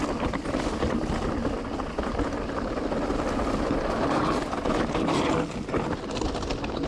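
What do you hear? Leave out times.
Mountain bike riding down a rocky, dusty trail: tyres running over loose stones, with the bike rattling and many small knocks throughout.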